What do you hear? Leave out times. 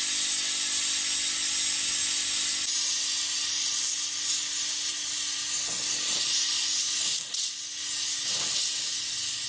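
Gas welding torch hissing steadily while a steel hinge is welded onto a refrigerator door.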